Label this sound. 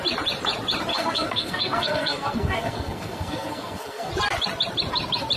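bird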